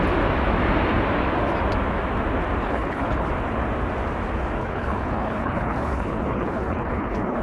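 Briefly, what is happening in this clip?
Boeing 727's three rear-mounted Pratt & Whitney JT8D turbofans at takeoff power as the jet lifts off and climbs out.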